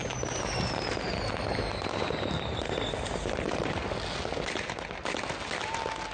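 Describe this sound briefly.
Many fireworks and firecrackers going off at once: continuous crackling and popping.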